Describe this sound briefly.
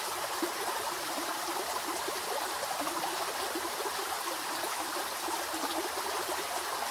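Mountain stream cascading over rocks in small falls: a steady rush of running water.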